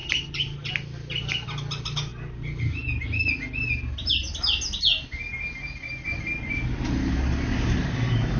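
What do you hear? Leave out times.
Sooty-headed bulbul calling.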